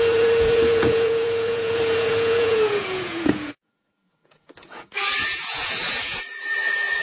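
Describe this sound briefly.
Evolution mitre saw cutting MDF shelves to length.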